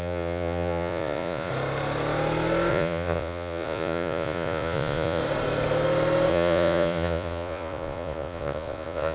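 Motorcycle engine accelerating through the gears: its pitch climbs, drops briefly about three seconds in as it shifts up, climbs again, then falls away about seven seconds in and settles, heard from a helmet camera with wind noise.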